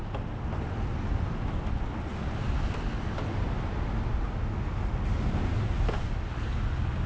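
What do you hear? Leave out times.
Car driving on wet roads in the rain.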